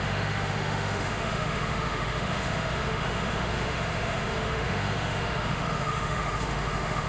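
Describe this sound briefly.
Wood-Mizer LT35 sawmill's engine running steadily, driving the hydraulic pump while the log turner and clamps move the log. A whine rises and falls a few times as the hydraulics take load.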